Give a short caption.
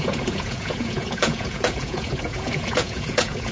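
Repeated sharp strikes of a hand tool, coming in quick groups of two to four with short pauses between.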